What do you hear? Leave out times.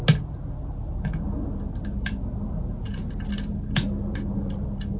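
Lock pick and tension wrench working the pins of a 40 mm Master Lock brass padlock: light metallic clicks and brief scrapes at irregular intervals, a few sharper than the rest, over a steady low hum.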